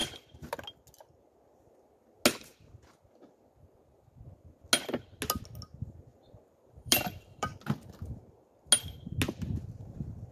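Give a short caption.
Steel hammer striking a chisel into Indiana limestone as the stone is hand-dressed.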